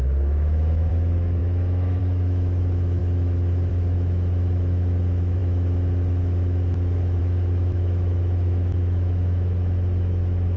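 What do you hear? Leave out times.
Single-engine light aircraft's piston engine and propeller opened up to full power for take-off.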